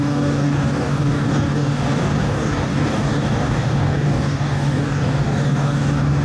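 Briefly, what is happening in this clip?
Heavy diesel machinery running steadily: the engine of a large Hitachi hydraulic front shovel working beside a haul truck.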